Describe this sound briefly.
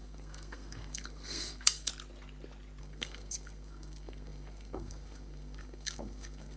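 Close-up eating sounds of fufu and pepper soup eaten by hand: wet chewing, lip smacks and finger licking.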